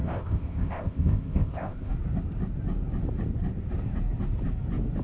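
Passenger train hauled by GWR 2-8-0T steam locomotive 4277 running, heard from one of its carriages: a steady rumble of wheels on rail, with a few clicks in the first two seconds.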